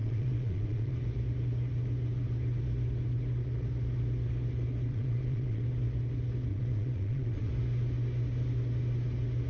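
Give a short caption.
Farm machine's engine running steadily with a low drone.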